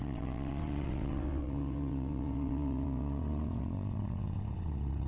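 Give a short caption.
Honda Africa Twin CRF1100L's 1084 cc parallel-twin heard through its stock exhaust while riding. The revs climb under acceleration and drop sharply at each upshift, easing down in between, several times over.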